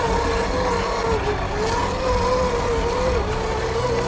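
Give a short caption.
Electric motor and gearbox of an RC scale crawler whining as it creeps over loose rocks, the whine rising and falling with the throttle, over a gritty crunch of tyres on stones.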